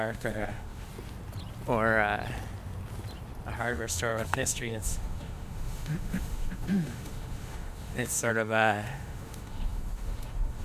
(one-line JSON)
{"title": "East Village, Calgary, AB, Canada - places you can exist", "date": "2012-04-09 13:47:00", "description": "This is my Village\nTomas Jonsson", "latitude": "51.05", "longitude": "-114.05", "altitude": "1040", "timezone": "America/Edmonton"}